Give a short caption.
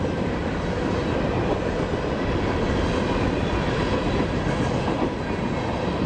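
CSX manifest freight train's tank cars and covered hoppers rolling past at speed: a loud, steady rumble of wheels clicking over the rail joints, with a steady high-pitched ring over it.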